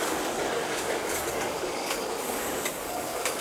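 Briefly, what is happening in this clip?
Loaded coal wagons of a long Babaranjang coal train rolling slowly past, a steady rumble of wheels on rail with scattered clicks and clanks.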